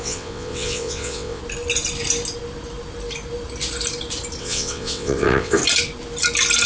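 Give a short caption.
Cornelian cherry liqueur trickling and dripping through a funnel into a glass bottle, faint and irregular.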